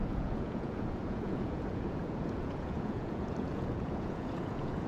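Fast-flowing small mountain stream, its water rushing steadily.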